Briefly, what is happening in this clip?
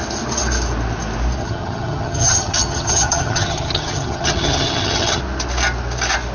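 Polski Fiat 126p's air-cooled two-cylinder engine idling steadily.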